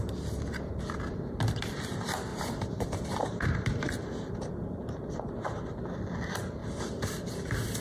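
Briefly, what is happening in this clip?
Paper stickers being peeled from their sheets and pressed onto a planner page: quiet, irregular rustles, small peeling sounds and light taps scattered throughout.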